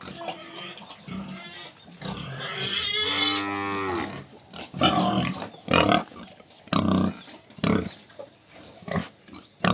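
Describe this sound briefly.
Pigs squealing and grunting again and again.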